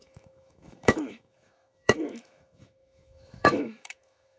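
Hammer striking a toy car on a concrete paving block: four hard blows about a second apart, some ringing briefly after the hit.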